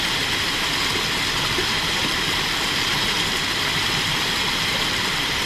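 Rocky stream running over riffles and a small cascade: a steady wash of rushing water.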